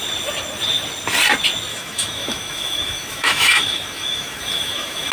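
Kitchen knife slicing through sponge cake on a plate, its blade knocking against the plate about four times, the loudest knock about halfway through.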